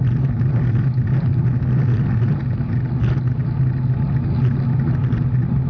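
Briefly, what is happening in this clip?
Motor vehicle engine running at a steady speed, a constant low hum with no revving.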